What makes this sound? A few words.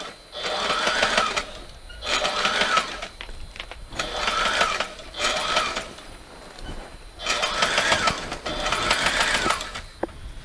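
sewing machine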